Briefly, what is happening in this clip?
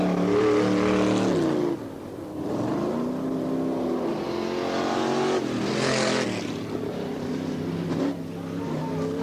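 V8 off-road race buggies on open headers running hard on a dirt track, the engines revving up and falling back again and again as they accelerate and lift.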